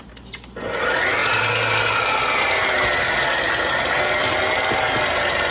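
Electric stand mixer switching on about half a second in and running steadily with a motor whine, beating an egg into creamed butter and sugar for pound cake batter.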